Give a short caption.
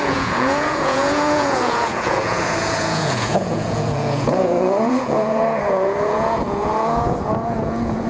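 Race-prepared Subaru BRZ with a 3-litre six-cylinder boxer engine being driven hard on track, its engine note rising and falling repeatedly as it revs up and drops back.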